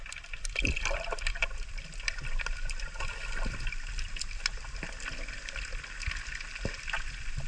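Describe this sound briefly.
Water sloshing and churning around a camera held underwater in the sea, heard muffled, with many scattered clicks and knocks and irregular louder surges.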